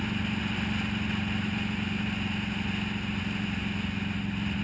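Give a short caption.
Buell XB12S's air-cooled V-twin running at steady cruising speed, with a rush of wind and road noise.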